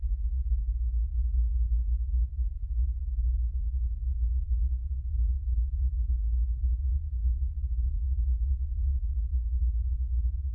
Olancha, CA, USA - Telephone Pole with Aeolian Phenomena
Metabolic Studio Sonic Division Archives:
Headphones required. Telephone pole vibrating its fundamental frequency in aeolian fashion from wind blowing across lake. Very low frequency. Recorded with contact mic attached directly to telephone pole.